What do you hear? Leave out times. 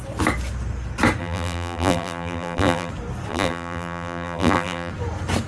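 A chef's knife cutting eggplant into chunks on a wooden cutting board, each cut ending in a sharp knock of the blade on the board.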